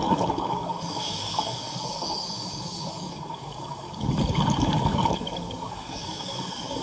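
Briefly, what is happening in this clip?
Scuba diver breathing through a regulator underwater: a hiss on each inhale.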